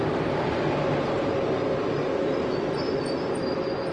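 A standing train locomotive running: a steady rushing noise with a constant hum.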